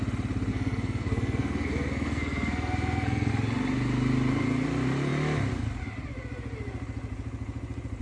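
The single-cylinder engine of a 2023 CFMOTO CForce 600 ATV idling. It is revved up gradually from about two and a half seconds in and drops back to idle about five and a half seconds in.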